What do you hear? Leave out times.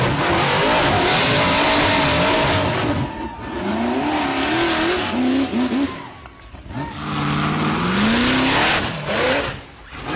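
Off-road tube-frame buggy engine revving hard over and over, its pitch climbing and falling as the throttle is worked.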